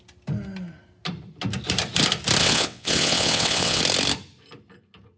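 Impact wrench hammering in rapid, uneven bursts for about a second and a half, then running in one solid burst of just over a second that cuts off suddenly.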